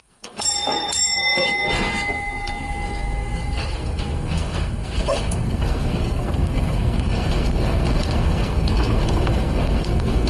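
A streetcar's gong struck twice in quick succession about half a second in, ringing on for a couple of seconds. Under it the streetcar runs on its rails with a steady rumble that grows louder, with scattered light clicks.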